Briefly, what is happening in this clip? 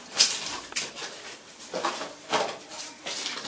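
Thin fuse sticks and plastic six-wheel ground-chakra frames being handled by hand: dry rustling, scraping and light clicks in short, irregular bursts.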